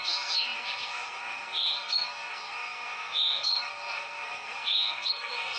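Common chaffinch calling: a short call repeated four times, about one every second and a half, each followed by a brief higher note.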